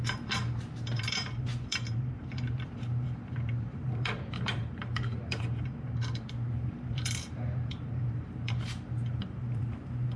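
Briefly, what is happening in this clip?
Small metal hardware clinking and clicking: bolts, flat washers and push nuts handled and set onto a steel plow mounting plate lying on a metal tool cart, in irregular short clicks.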